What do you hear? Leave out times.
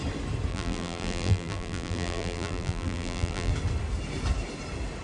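Train running past close by: a steady rumble and rattle of wheels on the rails, with irregular knocks over rail joints.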